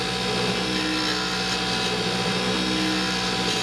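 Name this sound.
wood lathe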